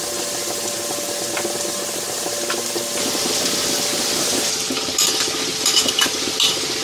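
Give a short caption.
Metal spatula scraping and clinking against a metal wok while diced squash is stir-fried.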